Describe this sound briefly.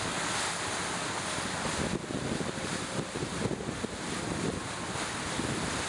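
Steady rush of wind buffeting the microphone, over the wash of water from a moving boat on the lake.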